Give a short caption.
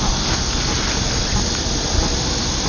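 Steady high-pitched hiss at an even level.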